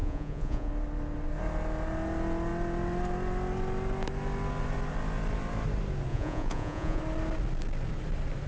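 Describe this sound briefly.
Corvette Grand Sport's 6.2-litre V8, heard from inside the cabin at full throttle on track.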